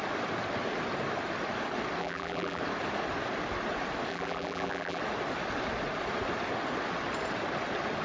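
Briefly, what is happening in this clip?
Shallow stream rushing over rocks: a steady wash of running water.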